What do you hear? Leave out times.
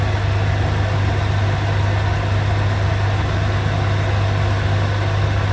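Beko WX84243OW front-loading washing machine running a wash: a steady, unchanging low hum with a constant rushing noise over it.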